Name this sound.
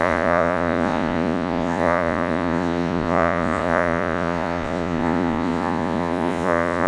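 dog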